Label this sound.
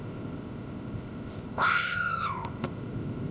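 animal call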